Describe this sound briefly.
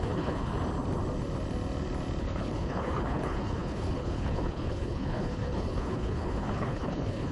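Honda CRF dual-sport motorcycle running steadily while being ridden, engine drone mixed with a loud continuous rush.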